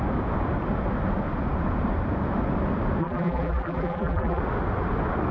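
A large waterfall heard close up: a steady, heavy rush of falling water, strongest in the low end.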